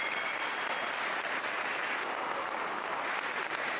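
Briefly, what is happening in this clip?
Large audience applauding steadily, with a few short whistles above the clapping.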